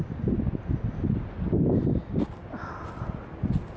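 Irregular footsteps and handling rumble from a handheld camera carried while walking off a paved path onto grass, with wind on the microphone.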